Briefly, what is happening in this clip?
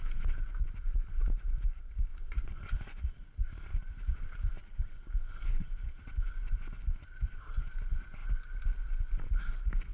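Mountain bike descending a rough, rocky trail: a constant rattle and clatter of the bike over stones and roots, under heavy wind rumble on the microphone. A faint, steady high whine runs underneath.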